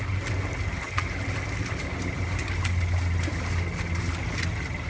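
An engine idling with a steady low hum, over a thin steady high whine and a few light clicks.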